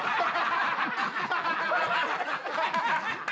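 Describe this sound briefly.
A group of people laughing together at a joke, many voices cackling and talking over one another in a steady jumble.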